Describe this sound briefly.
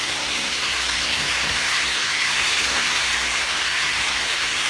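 Model trains rolling along sectional track: a steady hissing rattle of small wheels and motors that swells as the trains pass close and fades as they move off.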